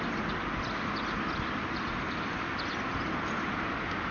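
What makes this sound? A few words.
birds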